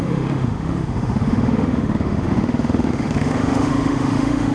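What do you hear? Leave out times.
KTM 450 EXC single-cylinder four-stroke enduro engine under way, its revs rising and falling again and again with the throttle and gear changes, with knocks and rattles from the bike over rough ground.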